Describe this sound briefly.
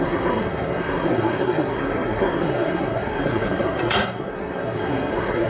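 A steady mechanical hum of a running machine in a small room.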